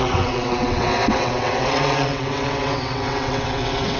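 Small remote-controlled quadcopter in flight, its electric motors and propellers making a steady hum whose pitch shifts a little about two seconds in. A single sharp click about a second in.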